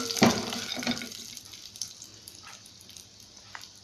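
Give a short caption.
Cashew and almond pieces being stirred in ghee in a steel kadhai.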